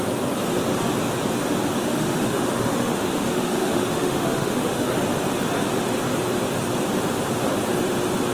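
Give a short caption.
Steady hiss with a faint low hum underneath, unchanging throughout: the background noise of a launch webcast's audio feed, with no engine sound or voices.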